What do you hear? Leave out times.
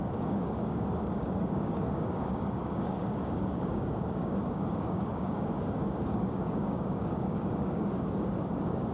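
E5 series Shinkansen running at speed, heard from inside the passenger cabin: a steady, loud running noise with a low drone.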